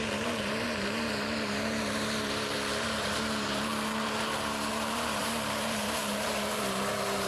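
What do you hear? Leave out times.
Turbocharged Cummins diesel in a Dodge Ram pulling truck at full throttle dragging a sled.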